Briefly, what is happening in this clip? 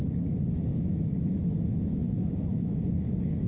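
Airbus A320 airliner cabin noise in the climb after takeoff: a steady, deep drone of engines and rushing air heard from a window seat inside the cabin.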